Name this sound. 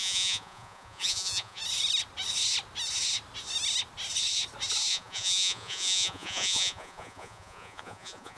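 fox call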